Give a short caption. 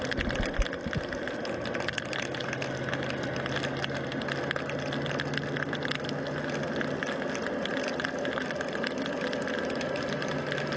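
Underwater hum of a motor heard through the water, its low tone stepping up and down in pitch a few times over a steady wash.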